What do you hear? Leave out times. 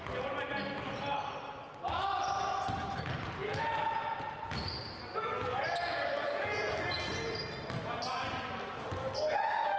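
Indoor basketball game: a ball bouncing on the gym floor, with players' voices calling out, echoing in a large hall.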